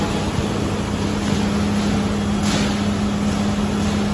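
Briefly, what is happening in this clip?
Steady hum of factory machinery: one constant low drone over a noisy background.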